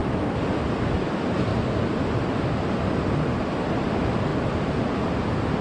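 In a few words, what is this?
river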